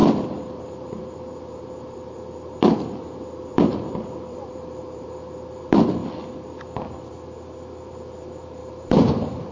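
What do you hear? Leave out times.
Aerial firework shells bursting.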